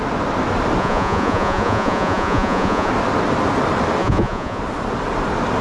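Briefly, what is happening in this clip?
Steady rushing noise of wind on the microphone and water moving along an open canoe's hull, broken by several short dull thumps.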